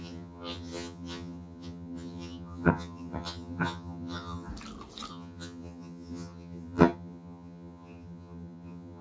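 Close-up wet chewing and mouth smacks of a person eating pork leg in gravy by hand, with scattered clicks and two sharp, loud smacks, about two and a half seconds in and again about six and a half seconds in.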